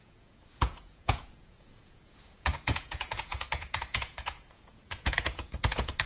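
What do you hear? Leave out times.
Laptop keyboard keys clicking under a cat's paws: a few separate clicks.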